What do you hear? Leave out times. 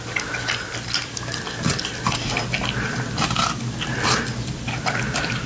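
Australian Cattle Dog biting and chewing honeydew melon: irregular short crunches and snaps from its jaws.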